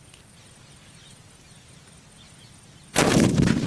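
A green VIP sutli bomb (a twine-wrapped firecracker) goes off about three seconds in with one loud, sharp bang, followed by a rumble that fades away.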